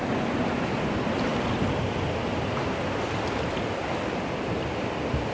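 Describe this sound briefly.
Steady rushing of a swollen, flood-high river pouring over a riffle, with no breaks or distinct events.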